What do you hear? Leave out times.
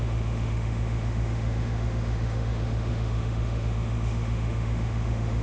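A steady, unchanging low hum with a buzz of evenly spaced overtones over a faint hiss, like electrical or machine noise in the room or the recording.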